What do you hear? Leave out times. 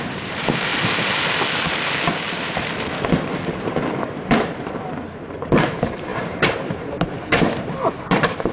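Aerial fireworks display: a rapid series of shell bursts with sharp bangs, and stretches of dense hissing and crackling noise from the bursting effects.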